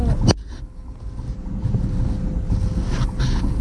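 Camper van driving slowly, its engine and road noise heard as a steady low rumble from inside the cab. A brief squeak and a click come about half a second in.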